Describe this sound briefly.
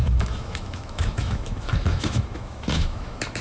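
Hands working inside an opened Acer Aspire S3 ultrabook as the screws holding its battery are taken out: irregular small clicks and taps of tool and fingers on metal and plastic, over low handling thumps and rumble.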